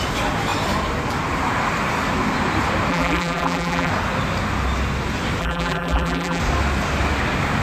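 Steady road traffic noise, with a low rumble growing near the end as a vehicle comes closer.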